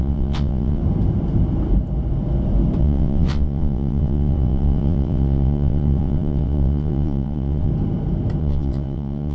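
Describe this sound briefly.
Cabin sound of a Boeing 737-600 rolling on the ground after landing: a steady, loud rumble of engines and wheels, with a few sharp clicks and rattles from the cabin.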